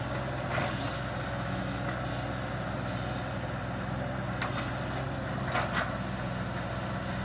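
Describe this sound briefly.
Sumitomo hydraulic excavator's diesel engine running steadily, with a few sharp knocks.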